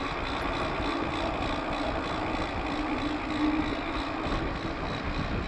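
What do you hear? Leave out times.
Wind rushing over a GoPro action camera's microphone, with tyre and drivetrain noise from a Cannondale F-Si 29 carbon mountain bike being ridden.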